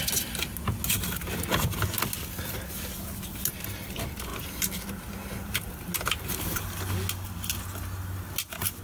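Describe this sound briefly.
Scattered plastic clicks, taps and rattles as a car's master power window switch is pried out of its plastic door bezel with a screwdriver and handled, its locking tabs and housing knocking. A steady low hum runs underneath.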